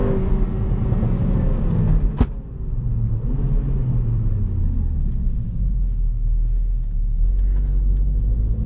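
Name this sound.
car engine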